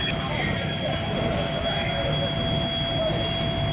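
Steady low rumble of fire apparatus engines running at the scene, with a constant high-pitched whine over it and faint voices in the background.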